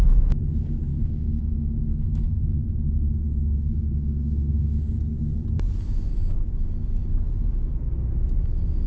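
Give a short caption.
Steady low rumble of road and engine noise inside a moving car's cabin.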